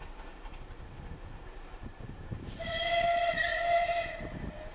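Steam locomotive running towards the listener, sounding its whistle once for nearly two seconds about two and a half seconds in, over the rumble of the train.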